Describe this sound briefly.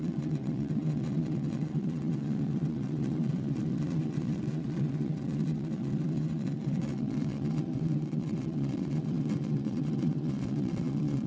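Boeing 777-200's twin Rolls-Royce Trent turbofan engines at takeoff thrust, heard inside the passenger cabin.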